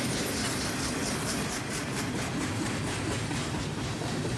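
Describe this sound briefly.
Double-stack intermodal container cars of a freight train rolling past: a steady, loud rumble of steel wheels on the rails.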